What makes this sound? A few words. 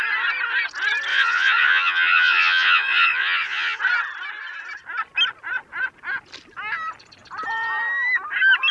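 birds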